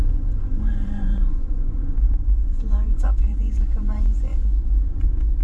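Steady low road and engine rumble inside a car's cabin as it drives slowly, with a few brief murmured voices over it.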